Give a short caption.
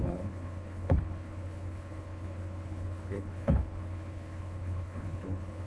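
Steady low electrical hum.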